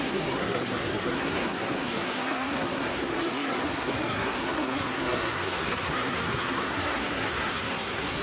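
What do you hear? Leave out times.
A freight train of steel tank cars rolling past close by: the steady, loud noise of wheels running over the rails, with a faint whine rising and falling now and then.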